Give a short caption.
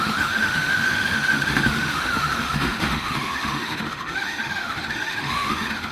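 RC rock crawler's brushed electric motor and gear train whining steadily as it drives over grass, heard close up through the onboard FPV camera.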